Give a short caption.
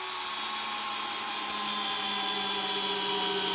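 Parkside PBSA 12 D4 12 V cordless drill, with a brushed motor, driving a long wood screw into a wooden beam.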